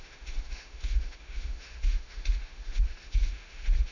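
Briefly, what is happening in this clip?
Footsteps on snow picked up by a body-worn action camera.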